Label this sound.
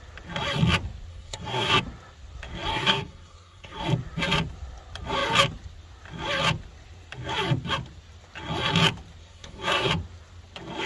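file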